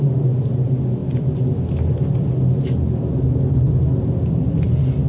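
Steady low background hum, with a few faint ticks as paper strips are pressed down with a glue brush.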